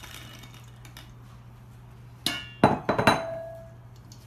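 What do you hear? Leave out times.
A ceramic bowl scraped and knocked against a stainless-steel mixing bowl: light scraping.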